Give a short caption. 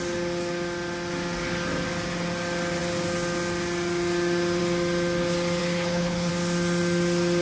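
Scrap metal baler's hydraulic power unit (electric motor driving the hydraulic pump) running with a steady whining hum while the rams push.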